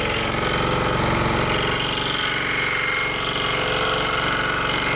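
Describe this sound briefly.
Excalibur scroll saw running, its reciprocating blade cutting through a basswood blank in a steady, even drone.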